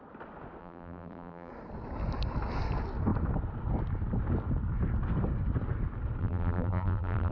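Wind buffeting the microphone of a bike-mounted camera, with mountain bike tyres rolling over a wet, muddy gravel trail and the bike rattling over small bumps. The rushing grows louder about one and a half seconds in as the bike picks up speed.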